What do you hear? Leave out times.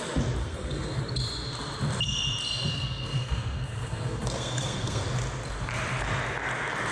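Echoing sports-hall ambience between table tennis points: scattered sharp clicks of ping-pong balls bouncing, brief high shoe squeaks on the wooden floor, voices in the background and a steady low hum.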